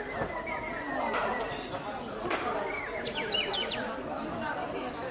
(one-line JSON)
{"title": "Szreniawa, National Museum of Farming - wooden toy booth", "date": "2013-04-27 15:53:00", "description": "a vendor presenting his wooden, hand-made toys. whistles, clappers and knockers.", "latitude": "52.32", "longitude": "16.80", "altitude": "92", "timezone": "Europe/Warsaw"}